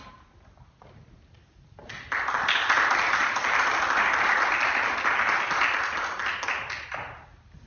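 Audience applauding, starting suddenly about one and a half seconds in, holding steady, and dying away near the end.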